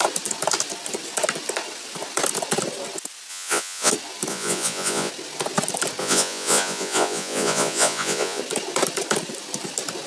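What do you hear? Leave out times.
Computer keyboard typing.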